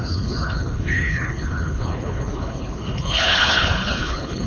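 Birds calling: a short arching call about a second in, then a harsher, noisier call around three and a half seconds in, over a steady low rumble.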